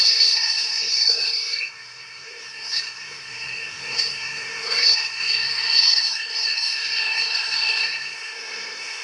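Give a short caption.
Test run of a CNC router cutting plywood: the spindle holds a steady whine while the NEMA 23 stepper motors whine in changing pitches as the gantry moves.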